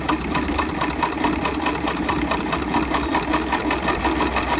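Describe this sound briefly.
A 1902 Singer 27-4 Sphinx treadle sewing machine stitching through two layers of denim: a fast, even clatter from the needle and vibrating-shuttle mechanism.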